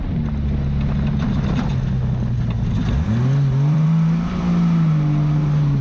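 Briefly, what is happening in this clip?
Ultra4 4600-class off-road race car's engine heard onboard while driving a rough dirt trail, its pitch rising and falling again and again with the throttle, over a steady rush of road and wind noise.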